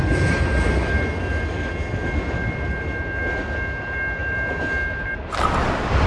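Intermodal freight cars rolling past on the rails: a steady low rumble with a steady high-pitched whine over it. Near the end the whine stops and a brief whoosh follows.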